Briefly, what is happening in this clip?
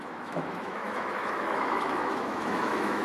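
A vehicle passing.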